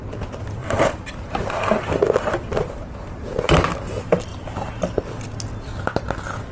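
Baked clay matka being handled and broken by hand: crackling and scraping of the clay, then one sharp snap about three and a half seconds in as a piece breaks off the rim. A few short crunchy clicks follow near the end as a piece of the clay is bitten.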